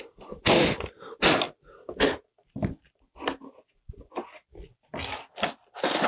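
Sheets of paper rustling and flapping against a cardboard box as they are handled, in irregular short bursts with quiet gaps between.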